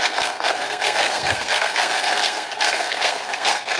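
Loose coins rattling and clinking continuously in a stacked plastic coin sorter tray as it is shaken back and forth, the coins dropping through the sized holes to separate quarters, nickels, dimes and pennies into the trays below.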